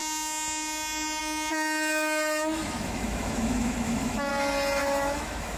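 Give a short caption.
Indian Railways WAP-4 electric locomotive passing at speed.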